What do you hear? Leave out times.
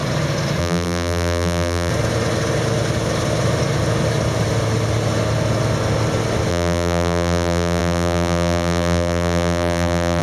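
John Deere combine harvester running with a deep steady rumble.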